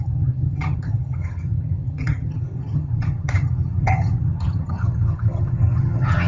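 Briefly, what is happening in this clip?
Baby macaques chewing and biting pieces of soft fruit and vegetable, with many small scattered clicks and smacks.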